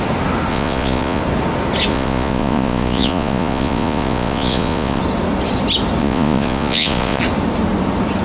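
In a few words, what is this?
songbird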